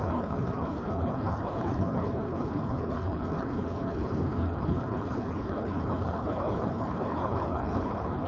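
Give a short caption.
Passenger train running at speed, heard from inside the carriage.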